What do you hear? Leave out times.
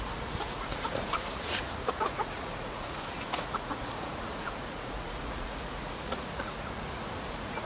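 Young Mianwali Asil chickens clucking softly.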